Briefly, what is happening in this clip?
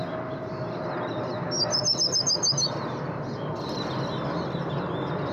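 Juvenile hooded siskin (pintassilgo) singing in its cage.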